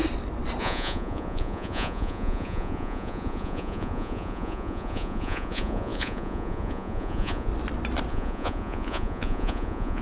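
A person chewing a mouthful of food close to the microphone, with irregular sharp crunches and mouth clicks, over a steady low hum.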